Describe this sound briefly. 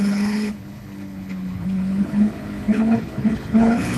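Subaru Impreza's flat-four engine heard from inside the cabin, driven hard uphill: the engine note climbs, drops back and climbs again several times as it goes up through the gears.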